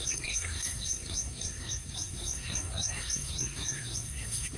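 A small bird calling in a fast, even series of short, high chirps, about four to five a second, that stops just before the end, over a steady thin high-pitched tone.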